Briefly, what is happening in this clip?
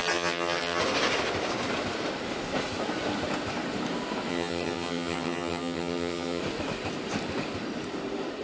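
Steam locomotive hauling a short train past, its exhaust beats and wheels clattering over the rails.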